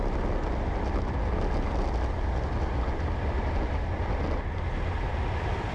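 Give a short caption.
Wind rushing and buffeting over an action camera's microphone on a fast road-bike descent at about 35 mph, with the rumble of road-bike tyres on rough tarmac.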